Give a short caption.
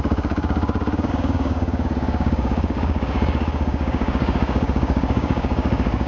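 Motorcycle engine running with a steady low rumble, heard from the rider's seat, its pitch shifting as the bike slows in traffic and comes to a stop.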